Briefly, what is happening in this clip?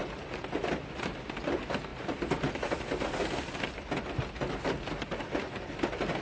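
Rain falling on a car's roof and windshield, heard from inside the car.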